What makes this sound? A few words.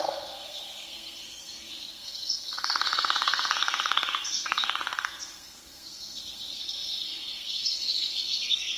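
bird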